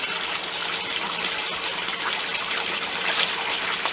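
Koi pond water trickling and splashing steadily as a fish net is worked through it, a little louder about three and a half seconds in as the net comes up out of the water.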